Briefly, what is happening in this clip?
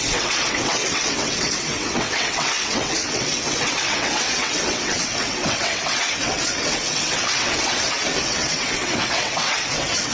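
Fully automatic coir brush mat loom running.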